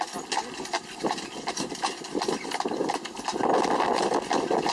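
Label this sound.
horse hooves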